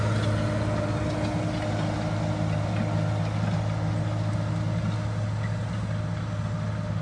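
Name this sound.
tractor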